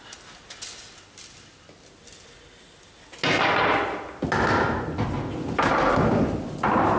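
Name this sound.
laughter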